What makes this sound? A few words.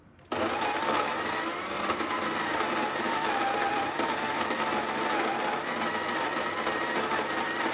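coffee grinder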